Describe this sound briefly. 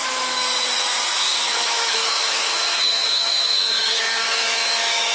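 Festool plunge router running at full speed, routing a butterfly-key mortise in a walnut slab, a steady high whine that dips in pitch for a moment as the bit loads in the cut.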